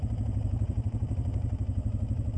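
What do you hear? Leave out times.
Polaris Sportsman 400 ATV's single-cylinder four-stroke engine revving up and down under throttle.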